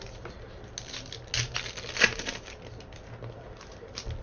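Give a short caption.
Trading-card pack wrappers crinkling and tearing as the packs are opened by hand, with the cards inside being handled. The crackles come irregularly throughout, in short clusters.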